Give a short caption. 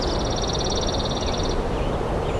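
Outdoor nature ambience fading in.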